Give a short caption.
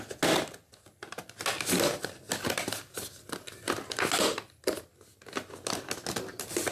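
Small cardboard microphone box being handled and pried open by hand.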